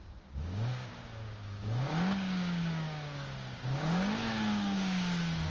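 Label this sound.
car engine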